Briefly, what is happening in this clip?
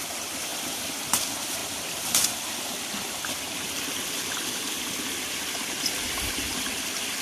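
Small creek running steadily, with a few scattered clicks and knocks.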